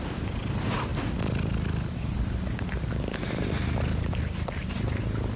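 Domestic cat purring close to the microphone: a quiet, low, steady rumble, with a few faint ticks over it.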